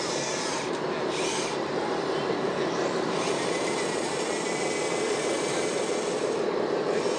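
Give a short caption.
Steady mechanical running noise, with a faint high whine in places.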